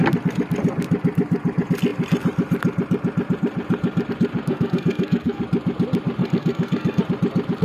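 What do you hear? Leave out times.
Small inboard engine of a wooden outrigger fishing boat running steadily with an even, rapid beat.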